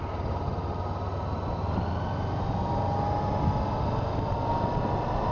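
Motorcycle under way on a road: engine running with wind and road noise, picking up speed as it pulls away after a turn, with a faint whine rising slightly in pitch.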